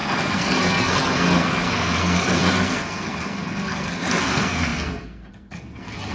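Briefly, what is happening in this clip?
Floor-standing pillar drill press running and drilling into a metal part held in a drill vice.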